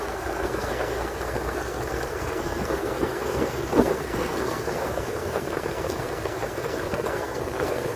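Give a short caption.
A vehicle driving slowly along a dirt track: steady engine and road noise.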